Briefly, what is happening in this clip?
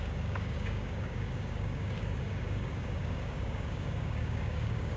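2019 Hyundai Santa Fe SUV driving up a dirt trail: a steady low rumble of engine and tyres on loose dirt, with a few faint clicks of gravel.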